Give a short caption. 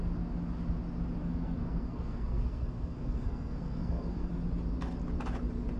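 Steady hum of commercial kitchen equipment running, with scattered light clicks of small plastic sauce cups being handled and packed into a foil tray.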